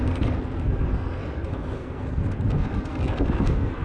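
Wind buffeting the microphone of a camera on a moving bicycle, a steady low rumble.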